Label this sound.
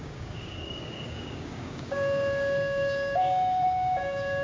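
siren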